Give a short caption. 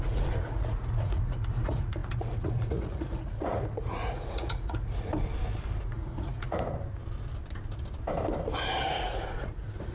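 Metal tool clinking and scraping on the idler pulley bolts as they are tightened, in scattered clicks and short scrapes.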